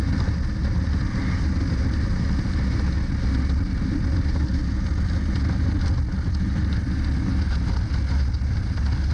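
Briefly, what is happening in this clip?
Honda CB500X motorcycle cruising at steady highway speed: a constant, heavy wind rush on the camera microphone over the engine's drone.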